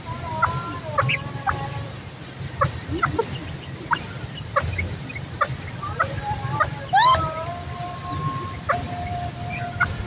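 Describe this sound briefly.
Grey francolin giving soft, quiet call notes: many brief rising chirps scattered throughout, with a few longer held notes.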